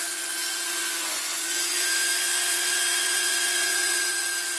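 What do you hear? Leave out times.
A few clicks and knocks.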